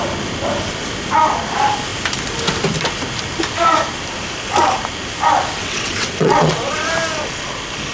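Domestic cat meowing repeatedly in short calls, about eight, with one longer call that rises and falls in pitch just past the middle.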